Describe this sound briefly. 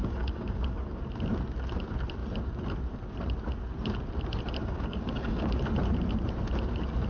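Car driving, heard from inside the cabin.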